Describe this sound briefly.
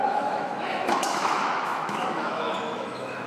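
One-wall racquetball play.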